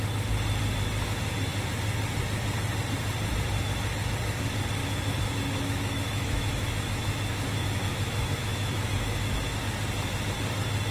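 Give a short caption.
2014 BMW M5's 4.4-litre twin-turbo V8 idling steadily.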